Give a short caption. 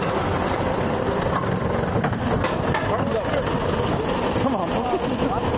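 The Sooperdooperlooper steel roller coaster train rattling and clattering along its track, heard continuously and loudly from a seat on the train.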